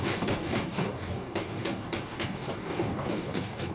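Rapid, irregular clicking and knocking, about four or five taps a second, dying away near the end.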